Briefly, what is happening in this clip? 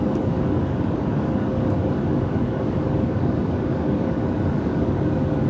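Airliner cabin air conditioning: a steady rush of air from the overhead air vents over the cabin's low drone, with a faint steady hum through it.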